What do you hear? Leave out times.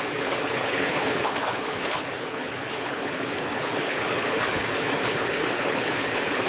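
King crab legs sizzling in a wok of hot butter and garlic, a steady frying hiss. A few sharp clicks of metal tongs against the crab and the pan come now and then.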